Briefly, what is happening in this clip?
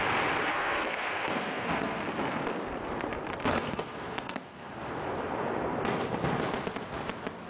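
Aerial fireworks display with shells bursting in quick succession: many sharp bangs over a steady, dense noise that never lets up.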